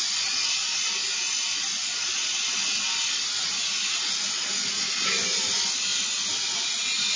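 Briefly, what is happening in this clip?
Steady hissing noise of workshop machinery, with a few faint knocks now and then.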